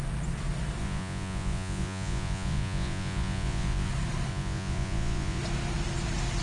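Steady low engine rumble, holding level throughout.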